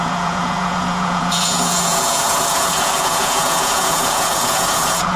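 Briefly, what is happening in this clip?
Wilmont belt grinder running with a steady hum.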